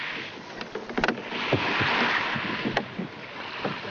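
Sea water washing around a wooden rowing boat in surges about every two seconds, with a few wooden knocks, the loudest about a second in.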